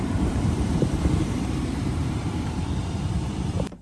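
Low rumbling noise inside the cabin of a Rolls-Royce Spectre electric car, with no engine note. The noise cuts off abruptly near the end, leaving a quieter hum.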